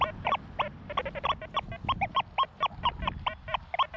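XP Deus 2 metal detector sounding a rapid, irregular string of short beeps, about five or six a second, some bending in pitch: the chattering iron tones given as the coil sweeps over ground packed with nails and other iron.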